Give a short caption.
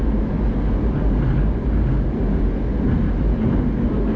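Moscow Metro 81-765/766/767 'Moskva' train running through a tunnel, heard inside the passenger car: a steady, heavy rumble of wheels and running gear.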